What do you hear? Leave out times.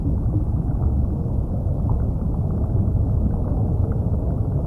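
Steady, muffled low rumbling noise with no distinct events, the even outdoor rumble of wind and water.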